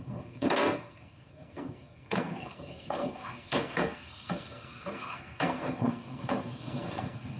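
A spatula scraping and knocking against a nonstick karahi as chicken pieces are stirred, about one knock a second, with one loud clatter about half a second in. A faint sizzle of chicken frying in oil runs underneath.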